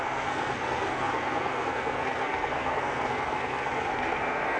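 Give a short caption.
Diesel railway engines running steadily.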